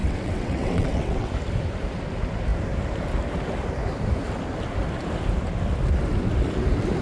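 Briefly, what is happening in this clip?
Sea waves washing and breaking against shoreline rocks, with wind buffeting the microphone.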